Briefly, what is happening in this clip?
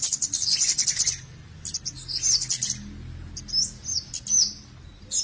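Scarlet-headed flowerpecker (cit kemade) calling in a busy lure call.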